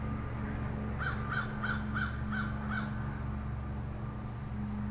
Crystal Bridges Museum of American Art, Bentonville, Arkansas, USA - West Walkway
Sunset along the West Walkway at Crystal Bridges Museum of American Art